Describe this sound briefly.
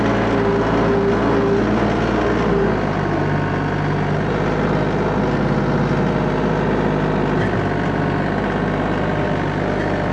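TYM compact tractor's engine running steadily under load while grading soil, its engine speed dipping and rising a few times as the load changes.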